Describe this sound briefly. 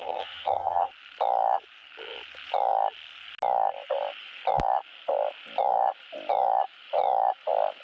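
Truncate-snouted burrowing frog (Glyphoglossus molossus) giving its mating call.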